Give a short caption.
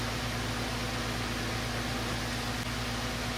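Brazing torch flame hissing steadily, with a low steady hum underneath.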